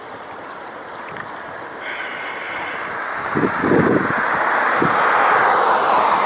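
Wind buffeting the microphone in a few low gusts, under a rushing noise that swells over several seconds and eases near the end.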